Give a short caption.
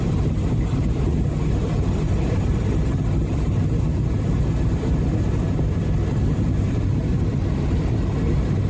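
Helicopter in cruising flight heard from inside the cabin: the steady drone of the rotor and turbine engine, with a thin steady whine above it.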